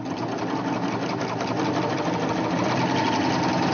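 Baby Lock Triumph serger running a wave stitch along folded fabric: a rapid, even chatter of needle and loopers. It grows louder over the first three seconds as the machine picks up speed, then runs steadily.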